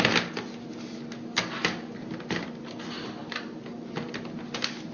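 Scattered plastic clicks and knocks as an HP Pavilion dv6 laptop is handled and its battery pack is snapped into place, with the loudest cluster right at the start.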